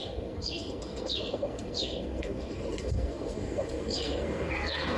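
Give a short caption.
Small birds chirping over and over with short, high notes.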